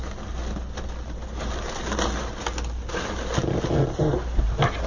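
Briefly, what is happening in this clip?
Rustling and handling of artificial greenery stems and craft supplies, with small clicks and knocks as things are moved about.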